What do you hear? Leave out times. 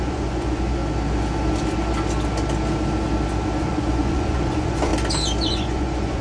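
Pet budgerigar chirping.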